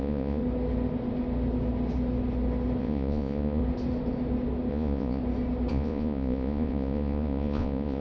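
Steady machine hum with a strong low tone that stays unchanged throughout, with a few faint light clicks over it.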